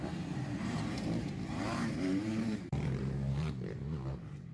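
Motocross dirt bikes revving on the track, several engines rising and falling in pitch together. There is an abrupt break about two and a half seconds in.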